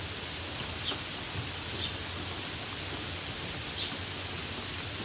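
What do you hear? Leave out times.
Steady hiss of falling rain, with a bird giving short, high, falling chirps now and then, about seven in all.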